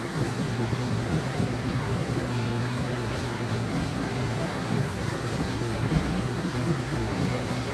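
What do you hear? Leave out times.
Belt-driven corn mill running while it grinds corn: a steady, even mechanical rumble of the machinery.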